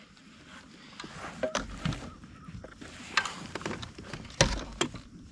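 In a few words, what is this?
kayak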